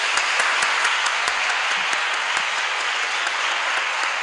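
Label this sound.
applause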